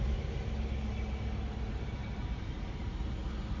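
5.7-litre Hemi V8 of a 2016 Dodge Durango idling, heard from inside the cabin as a steady low hum.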